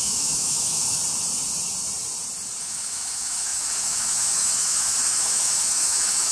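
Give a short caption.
A high-pitched, steady chorus of cicadas.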